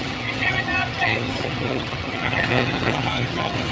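Waterside ambience: wind on the microphone and water lapping, with faint voices carrying across the water.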